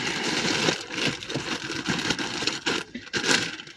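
Packaging being torn open by hand, crinkling and rustling, with a louder rip about three and a half seconds in.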